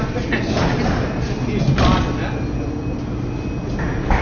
hannover hbf verspätung, gleis 9